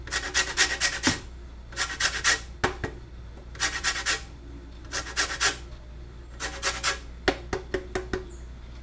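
A lime rubbed against a stainless steel box grater to zest its peel: about seven bursts of quick rasping strokes with short pauses between them.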